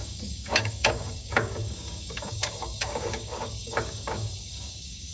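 Adjustable wrench working the bolt on an engine's oil filter housing cover, a string of irregular metallic clicks and taps as the cover is snugged down onto a new cork gasket, over a steady high hiss.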